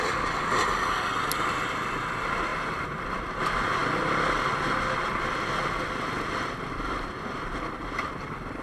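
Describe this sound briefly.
Dirt bike engine running steadily as it rides a rocky desert single track, heard from a helmet-mounted camera along with rushing wind.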